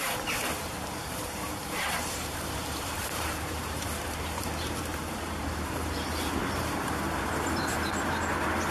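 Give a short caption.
Goats feeding on hay from a metal wheelbarrow: occasional short rustles and knocks as they pull at the hay.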